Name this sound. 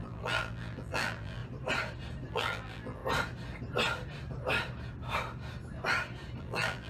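breathing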